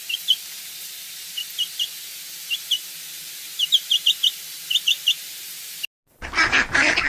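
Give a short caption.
Young chicks peeping in short, high, separate chirps.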